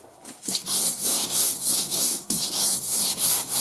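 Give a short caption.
80-grit sandpaper on a hand sanding block rubbing back and forth over high-build primer surfacer on a car body panel, in quick even strokes. This is the first cut of block sanding the primer flat.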